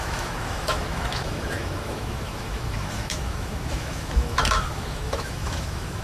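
A few scattered sharp clicks and taps, with a small cluster about four seconds in, from hands and squid knocking against an aluminium bowl of water while the squid is cleaned, over a steady low background rumble.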